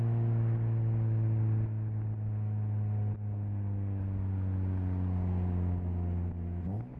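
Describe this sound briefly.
Honda Civic Si engine and aftermarket K-Tuned exhaust at cruise, a steady deep exhaust drone heard from inside the car.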